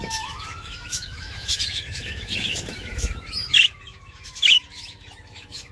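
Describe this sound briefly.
A flock of budgerigars chattering and chirping continuously.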